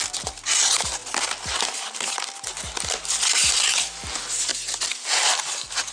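Cardboard shipping box wrapped in packing tape being torn open by hand: irregular ripping of cardboard and tape with crinkling and rustling.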